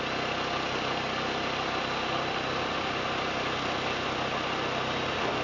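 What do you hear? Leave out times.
Cordless drill motor running steadily as it bores into corrugated metal roofing.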